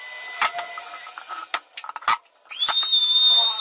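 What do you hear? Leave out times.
Pine boards being handled and set in place: a series of light wooden knocks and clicks.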